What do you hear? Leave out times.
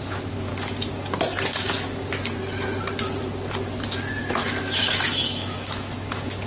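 A metal fork beating thick wheat-flour batter in a plastic bowl, with irregular clicks and scrapes as it knocks and drags against the bowl, over a steady low hum.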